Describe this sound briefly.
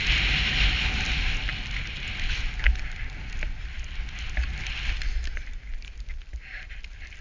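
Skis turning through deep powder snow: a hiss that swells and fades with each turn, over a low rumble of wind buffeting the camera microphone.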